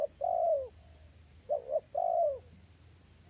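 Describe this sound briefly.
Spotted dove cooing.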